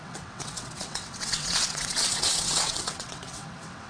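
Glossy hockey trading cards slid over one another in the hands: a quiet papery rustle with small clicks, swelling in the middle and then dying away.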